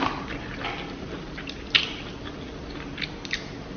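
A person chewing a mouthful of sauce-drenched seafood boil, with soft wet mouth clicks and smacks, a sharper one at the start and a few faint ones later.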